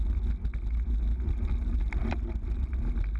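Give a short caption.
Wind buffeting the microphone of a camera riding along on a road bike, with a steady low rumble of tyres on tarmac.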